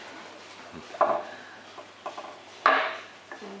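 Two short clatters of small kitchen items knocked on a wooden worktable, about a second in and again near three seconds, the second the louder.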